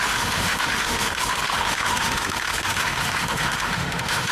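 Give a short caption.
Homemade wire-mesh crayfish trap being shaken out over a plastic bucket. A dense, rapid clatter of crayfish dropping into the bucket mixes with the wire mesh rattling, and it goes on without a break.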